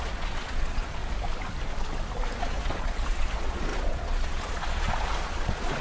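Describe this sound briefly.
A person breathing slowly and deeply.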